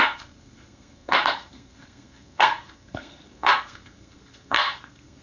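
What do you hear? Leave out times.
Round silicone Pop It fidget toy having its bubbles pressed through one at a time.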